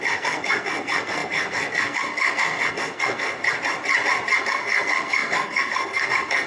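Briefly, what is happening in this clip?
A hand tool working a steel pipe clamped in a pipe vise, making a steady, rhythmic metal-on-metal rasping.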